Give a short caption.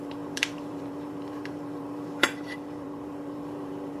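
A plastic rice paddle taps and scrapes against a pot and a small plastic container, making scattered sharp clicks and knocks.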